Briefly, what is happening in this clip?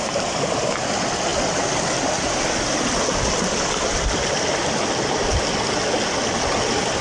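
Shallow mountain stream running over rocks and pebbles, a steady rushing of water.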